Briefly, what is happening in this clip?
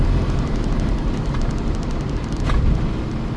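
Steady low road rumble of a car driving: tyre and engine noise.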